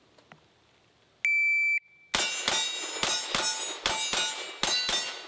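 A shot timer's half-second start beep, then a short-barreled Maxim Defense PDX AR-style rifle fired in semi-auto: eight quick shots, four on each of two steel targets, ringing on the hits. The string from beep to last shot takes 3.65 seconds.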